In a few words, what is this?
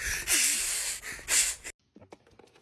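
duck and cat eating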